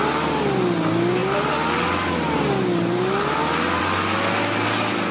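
Isuzu 4HL1 four-cylinder diesel engine revved up and down three times, its pitch rising and falling smoothly each time. It is being revved to check whether the low-power, no-RPM fault caused by a grounded wiring harness is cured.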